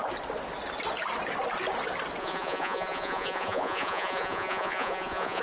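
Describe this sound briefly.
Small lake waves lapping and splashing against shoreline rocks.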